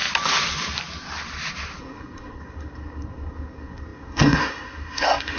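A suppressed .30-calibre Hatsan Mod 130 QE break-barrel air rifle fires once, about four seconds in, with a single sharp report. Before the shot there are a couple of clicks and some rustling as the rifle is handled, then it goes quiet.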